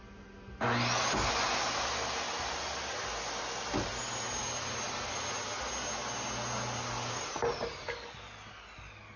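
Electric power saw starting with a rising whine and cutting through LVL beam lumber for about six and a half seconds. The blade then winds down with a long falling whine once the trigger is let go, and a few knocks sound as the cut piece comes free.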